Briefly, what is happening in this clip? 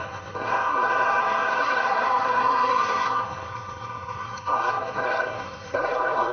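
CSX GE ES40DC locomotive's air horn blowing for the grade crossing.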